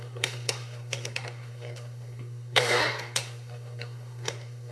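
Plastic air cleaner box being fitted together and its clips snapped shut: scattered sharp clicks and taps, with a brief scraping rush about three seconds in. A steady low hum runs underneath.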